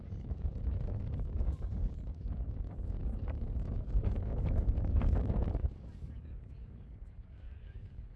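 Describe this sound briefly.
Wind buffeting the microphone.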